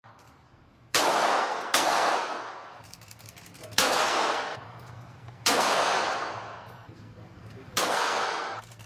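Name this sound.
gunshot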